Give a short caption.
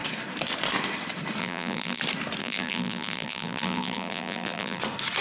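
Cut cardboard pieces being pressed and pulled free of the sheet by hand: irregular crackles, snaps and rustles of the card.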